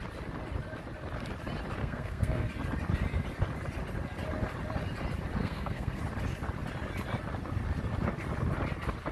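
Steady rush of wind and water on a catamaran under way, with wind buffeting the microphone.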